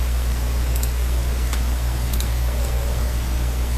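A few computer mouse clicks, some in quick pairs, as contours are selected in CAM software, over a steady low electrical hum.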